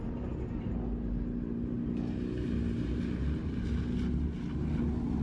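Car engine running steadily at idle.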